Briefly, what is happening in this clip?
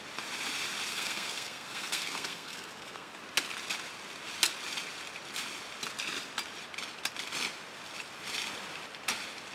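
Leafy tree branches rustling and swishing as they are pulled down and dragged, with sharp, irregular chops of a curved hand blade cutting into the wood.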